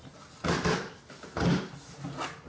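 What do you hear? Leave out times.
Plastic lid being fitted onto a plastic bucket by hand.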